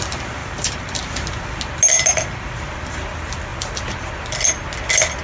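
A few light clinks and knocks of small hard objects: a faint tap about half a second in, a loud ringing clink about two seconds in, and two more clinks near the end.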